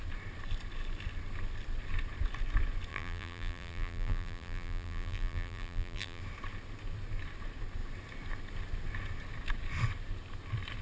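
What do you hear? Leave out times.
Mountain bike riding a dirt trail, heard from a camera on the bike or rider: a steady low rumble of wind and tyre noise on the microphone, with scattered rattles and knocks over the bumps.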